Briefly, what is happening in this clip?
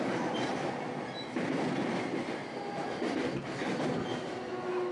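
Interior running sound of a JR East E233 series electric train's motor car. Wheels knock over rail joints several times, under a steady electric whine from the traction equipment.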